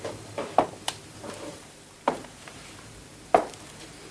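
A handful of sharp knocks and clicks at uneven intervals, the loudest about a second in and again near the end, over a faint low hum.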